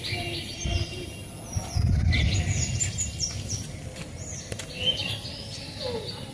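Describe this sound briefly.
Small birds chirping in quick bunches of short calls that slide down in pitch, repeated several times, over a faint outdoor background hum.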